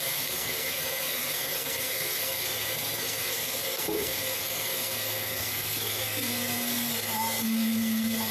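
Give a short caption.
Water running steadily from a tap into a sink.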